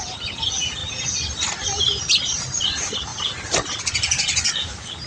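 Small birds chirping and twittering, with a single sharp click about three and a half seconds in followed by a quick run of ticks lasting about a second.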